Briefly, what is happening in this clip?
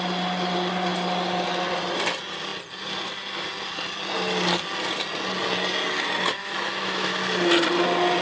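Handheld immersion blender running in a pot of soft, cooked-down tomatoes, puréeing them into sauce.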